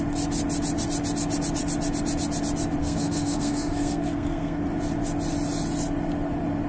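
Wad of paper towel rubbed quickly back and forth over a carbon-blackened piston crown, about six strokes a second for a few seconds, then a shorter bout of rubbing. A steady low hum runs underneath.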